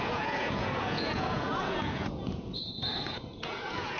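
Basketball game sounds in a gym: spectators' voices and a basketball bouncing on the hardwood floor, with a brief high tone about three seconds in.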